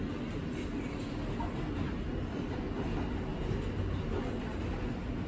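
R160 subway car running through a tunnel, heard from inside the car: a steady, deep rumble of the wheels on the rails and the running car.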